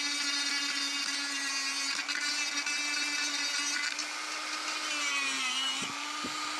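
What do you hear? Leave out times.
Handheld rotary tool with a small sanding drum running at high speed while sanding a wooden carving smooth. Its steady whine sags in pitch several times as the drum is pressed into the wood and climbs back as the pressure eases.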